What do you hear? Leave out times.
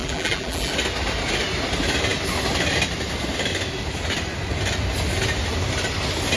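Double-stack intermodal container train of well cars rolling past close by, loud and steady: a continuous rumble of the cars with rapid, repeated clicking and clatter of the wheels on the rails.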